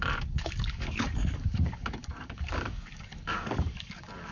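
Knocks and bumps against a small fishing boat, over a low rumble of handling noise and wind on the microphone. There are a few sharp knocks between one and two seconds in and another just before four seconds.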